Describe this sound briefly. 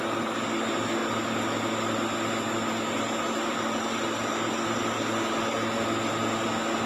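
Large three-phase online UPS running under load: a steady rush of its cooling fans over a low, even mains hum.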